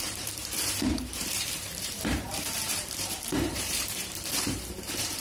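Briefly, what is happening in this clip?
Plastic courier mailer crinkling and tearing as it is handled and pulled open, with a few sharp knocks.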